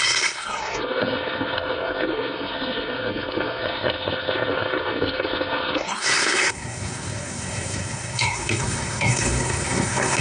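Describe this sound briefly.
Minced chicken sizzling in a karahi while a spoon stirs it, with frequent irregular clicks and scrapes of the spoon against the pan.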